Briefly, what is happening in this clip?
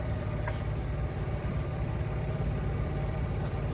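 Small river boat's motor running steadily at a constant speed.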